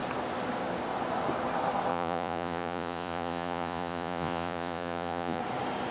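Crickets trilling steadily in the background, a high continuous pulsing chirr, over a low steady hum and hiss. A brief pencil scratch on paper comes about four seconds in.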